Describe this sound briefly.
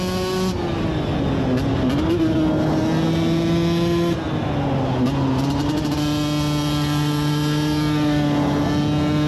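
Small two-stroke motorcycle engine under way.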